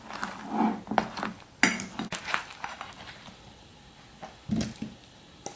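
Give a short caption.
Metal spoon stirring sauce-coated eggplant cubes in a ceramic bowl.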